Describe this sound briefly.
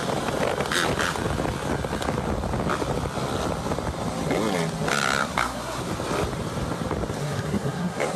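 Several dirt bike engines running on the move, their pitch rising and falling as the riders work the throttle.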